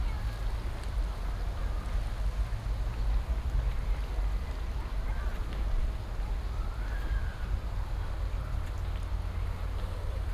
Botanic Garden, Nantes, France - (604) Botanic garden atmosphere
Botanic garden binaural atmosphere.
recorded with Soundman OKM + Sony D100
sound posted by Katarzyna Trzeciak